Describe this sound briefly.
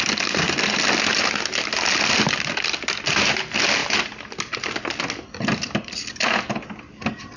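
Crinkling and rustling with scattered clicks and knocks as items are handled and moved about at a kitchen freezer.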